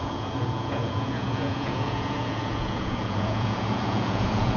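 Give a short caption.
Car engines running nearby.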